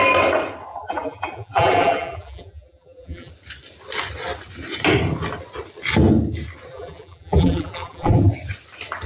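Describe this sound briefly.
Spatula scraping beaten egg whites out of a glass bowl, in repeated scrapes and clinks against the glass.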